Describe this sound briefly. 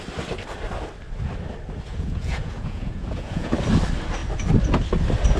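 A hiker scrambling on sandstone: irregular footfalls, scuffs and knocks.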